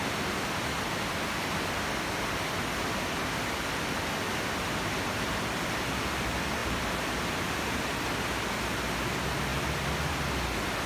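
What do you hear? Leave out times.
Swollen, muddy river water rushing steadily down a concrete channel and over its low weirs, in spate after heavy rain.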